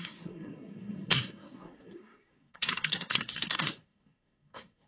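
Computer keyboard typing: a sharp keystroke about a second in, then a fast run of keystrokes lasting about a second near the three-second mark.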